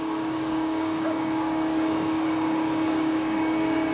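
Steady electrical hum over a constant hiss, with no distinct events.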